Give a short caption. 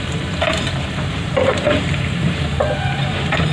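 Hot oil sizzling in a kadai as fried Maggi manchurian balls are scooped out with a steel spoon, the spoon scraping and clicking against the pan several times.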